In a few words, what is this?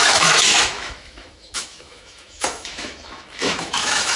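trowel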